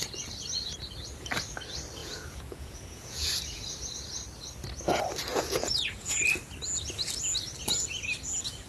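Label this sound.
birds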